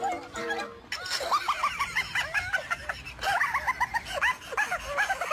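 Laughter in quick, repeated high-pitched bursts, beginning about a second in, after a brief run of steady tones.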